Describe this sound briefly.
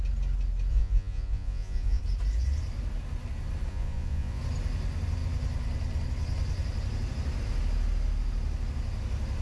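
International Scout engine idling hot with low oil pressure, carrying an odd mechanical noise that comes and goes. The owner suspects a failed camshaft bearing and rocker assemblies running dry.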